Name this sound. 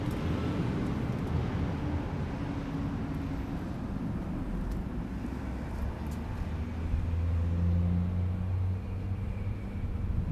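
vehicle engine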